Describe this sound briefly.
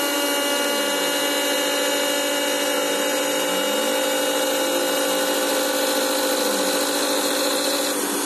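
Small CNC milling machine chamfering an aluminium part: the spindle runs with a steady set of tones while the axis stepper motors give repeated rising and falling tones as the cutter moves. The pitch of the machine changes a few times as moves start and stop.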